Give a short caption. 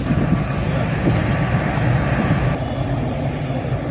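Jet engines of a four-engined Airbus A380 running as the airliner turns on the runway: a steady low rumble with a faint, steady whine above it.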